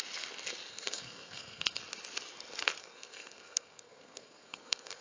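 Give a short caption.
Small fire of dry twigs and sticks crackling.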